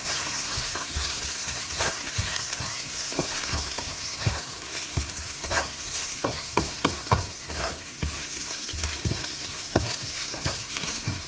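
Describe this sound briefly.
Ground meat and chopped vegetables sizzling in a nonstick frying pan while a spatula stirs and scrapes, with frequent light knocks of the spatula against the pan.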